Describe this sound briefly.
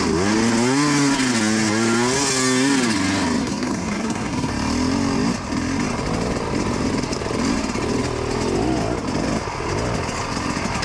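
Dirt bike engine being ridden hard.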